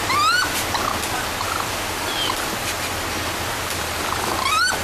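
Two faint, short rising chirp-like animal calls, about four and a half seconds apart, with a few fainter brief chirps and ticks between them.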